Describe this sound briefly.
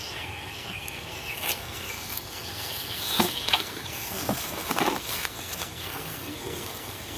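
Goat hide being pulled off a hanging carcass by hand: faint, irregular tearing and crackling.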